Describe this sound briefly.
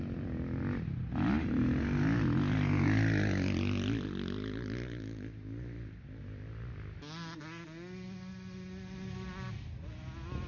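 Dirt bike engines revving up and down as the bikes ride the track, the pitch climbing and dropping with each gear change.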